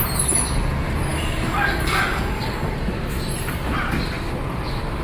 左營區城南里, Kaoshiung City - traditional market
Walking through the traditional market
Kaohsiung City, Zuoying District, 埤子頭路52號, 15 May 2014, 11:51